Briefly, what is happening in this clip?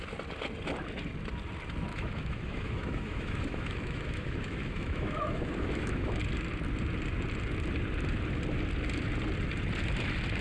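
Wind rumbling on a handlebar-mounted camera's microphone, mixed with bicycle tyres rolling through slush and mud, growing steadily louder.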